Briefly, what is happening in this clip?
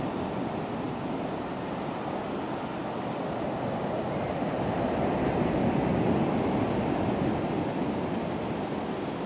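Surf washing up a sandy beach.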